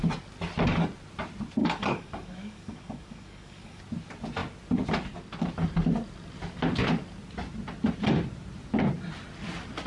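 Footsteps in shoes on a hard floor: irregular sharp knocks and thumps, about one every second, as she walks and shifts her weight.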